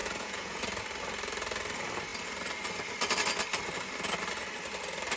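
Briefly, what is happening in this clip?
Electric mixer running steadily, whipping egg whites in a bowl; the whites are almost beaten to stiff peaks.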